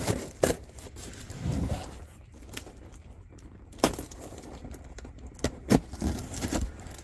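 Pocket knife slitting packing tape on a cardboard shipping box, with rustling cardboard and several sharp clicks and knocks as the box is handled and the flaps are pulled open.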